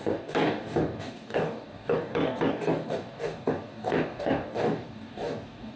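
Cleaver chopping through a red onion onto a plastic cutting board: a steady run of sharp knocks, about three or four a second, that stops shortly before the end.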